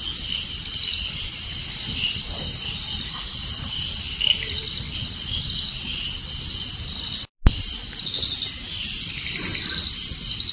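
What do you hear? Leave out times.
A kitchen tap runs and water splashes onto a plate, with a string of sharp clicks and knocks from handling.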